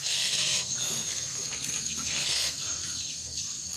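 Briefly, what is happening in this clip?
Animal calls, short and scattered, over a steady high-pitched hum.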